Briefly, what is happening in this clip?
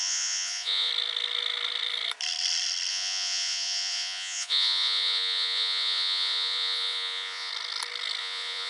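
Fine-bladed fret saw rasping steadily through a block of PVC plastic, a high scratchy sound that shifts abruptly in tone several times.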